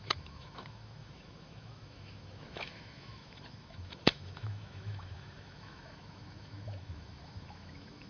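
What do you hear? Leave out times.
Handling noise from a baitcasting rod and reel: a few sharp clicks.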